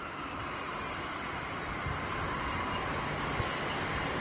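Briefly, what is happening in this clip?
Fairchild A-10 Thunderbolt II's twin General Electric TF34 turbofans whining as the jets taxi past, over a steady jet rush.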